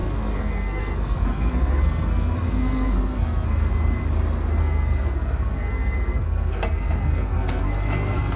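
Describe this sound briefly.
Heavy diesel construction machinery running at a worksite, with a reversing alarm beeping in a steady on-off rhythm throughout.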